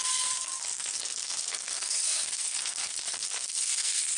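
Hiss with many rapid clicks from a camera carried on a run, the recording sped up to match the timelapse, and a brief whistle-like tone about half a second in.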